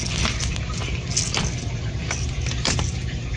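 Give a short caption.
A cat playing with a fabric lure on a string toy, grabbing and kicking it: scattered sharp taps and rustles, about seven, unevenly spaced. A steady low hum runs underneath.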